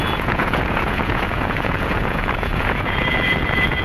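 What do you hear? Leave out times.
Wind rushing over the microphone and motorcycle engines running, heard while riding at speed.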